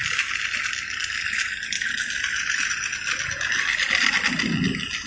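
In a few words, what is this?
toy train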